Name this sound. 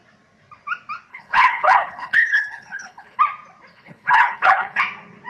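dog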